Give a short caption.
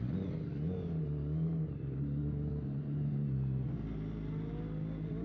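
Racing motorcycle engine running in a pit garage and being revved, its pitch climbing and falling several times between steadier stretches.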